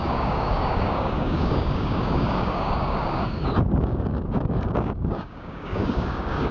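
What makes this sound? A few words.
wind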